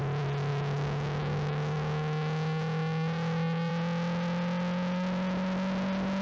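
Formula 4 race car's Ford 1.6-litre turbocharged four-cylinder engine under full throttle in fourth gear, its note rising slowly and steadily as the car accelerates, heard from on board and slightly distorted.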